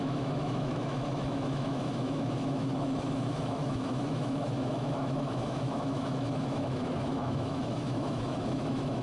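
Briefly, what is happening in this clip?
Cobrasma/Francorail 900-series electric metro train running past with a steady hum and rail noise.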